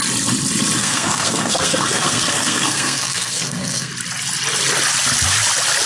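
Baking soda solution pouring in a steady stream from a 1-gallon water bottle into a sink, splashing onto the drain; it grows a little louder after the middle.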